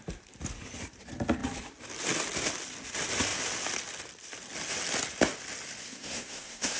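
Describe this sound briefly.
Cardboard shipping box being torn open by hand: its tape and cardboard ripping, with rustling and crinkling of the packaging.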